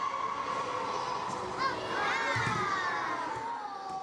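Children yelling with long, high, drawn-out cries that overlap. In the last two seconds one cry slides down in pitch.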